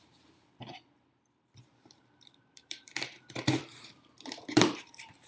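Cardboard shipping box being cut open and unpacked by hand: a run of sharp crackles and scrapes of cardboard, tape and packing material, loudest near the end.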